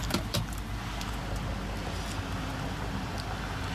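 Two sharp clicks in quick succession, about a third and half a second in, then a steady low hum inside a car cabin.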